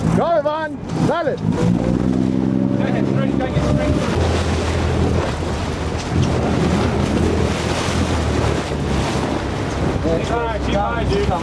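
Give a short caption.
Sportfishing boat's engine running under heavy wind and water noise on the microphone.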